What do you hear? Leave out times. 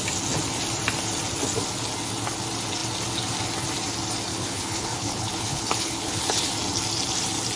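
Flour-dredged smelt frying in oil in a nonstick pan, a steady sizzle.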